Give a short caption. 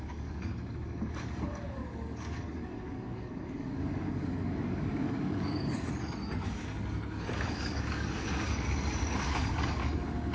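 Automated side-loader garbage trucks at work: a natural-gas truck's engine hums steadily while its hydraulic arm lifts and tips a wheeled trash cart, with several sharp knocks and clatters as the cart is shaken out and set down.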